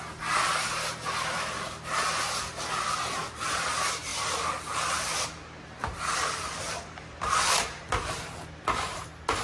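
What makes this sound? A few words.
wallpaper smoother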